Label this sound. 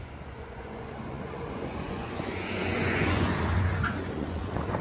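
wind noise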